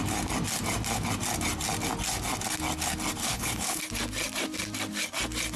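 Hand pruning saw sawing back and forth through a hard split log of firewood in fast, even strokes, about five a second. The wood is so hard that the blade barely bites.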